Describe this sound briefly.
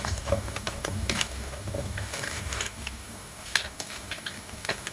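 Small metal clicks, ticks and clinks of hand tools and engine parts being handled, with several runs of quick clicking, as screws are fitted back into a Stihl FS51's small two-stroke engine.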